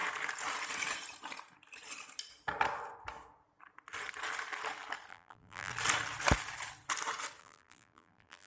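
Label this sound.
Lego pieces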